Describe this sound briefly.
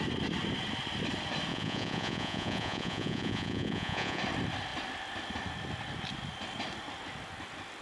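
JR East 701 series electric train at a platform.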